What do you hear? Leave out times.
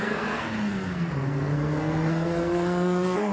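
Race car engine at full throttle on a hill-climb run.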